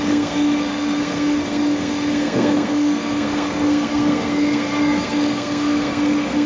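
Circular-saw canter with two 45 kW saw motors sawing a log into beams and boards, its track-chain conveyor running. A loud, steady machine hum that pulses a few times a second over constant noise, with a short surge about two seconds in.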